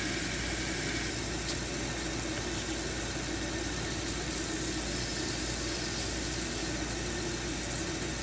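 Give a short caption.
Small cue lathe motor running steadily, with a constant hum, while a sanding block and sandpaper are held against the spinning cue tip to shape it.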